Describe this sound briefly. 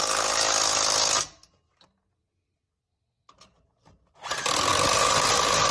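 Handheld power tool running a nut onto a stud with slightly damaged threads: four short bursts.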